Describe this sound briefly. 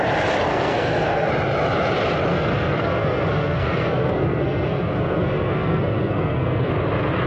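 Pilatus PC-24 business jet taking off, its twin Williams FJ44-4A turbofans at takeoff power.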